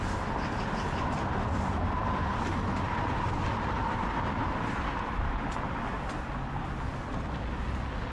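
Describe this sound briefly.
City road traffic: vehicles passing along the street.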